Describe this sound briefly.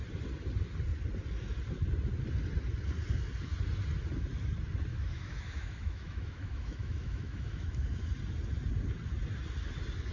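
Wind buffeting the microphone, a steady low rush that rises and falls, with the hiss of small waves washing on the beach behind it.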